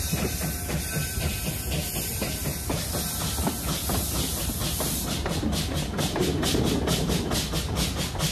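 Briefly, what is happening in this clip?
WW&F No. 9, a two-foot-gauge Forney steam tank locomotive, working along the line.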